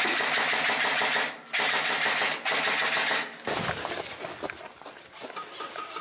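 Airsoft rifle firing on full auto in three rapid bursts over the first three and a half seconds, a fast even clatter of shots. After that it is quieter, with scattered single clicks.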